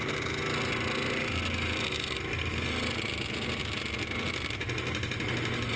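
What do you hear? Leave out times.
Outlaw-class racing lawn mower engine running hard, heard from on board the mower, its pitch rising and falling as the driver works the throttle through the turns, mixed with the engines of other racing mowers running close by.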